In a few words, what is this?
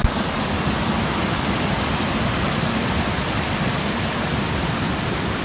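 waterfall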